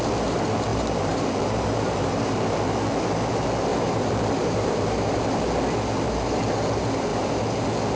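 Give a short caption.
ATR 42-300's Pratt & Whitney PW120 turboprop engines and propellers running loud and steady, heard inside the cabin beside the propeller.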